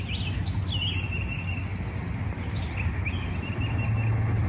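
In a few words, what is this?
bird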